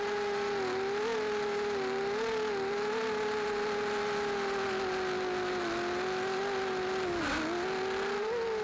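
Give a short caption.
Brushless motors and propellers of a 250-size FPV mini quadcopter whining steadily in flight, the pitch wavering and briefly dipping and rising a few times with throttle changes, heard close up through the onboard camera.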